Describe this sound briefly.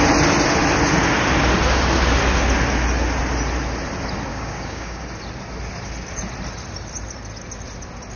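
A motor vehicle passing on a nearby road.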